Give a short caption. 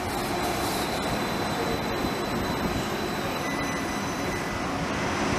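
Danhai light rail tram running on its track.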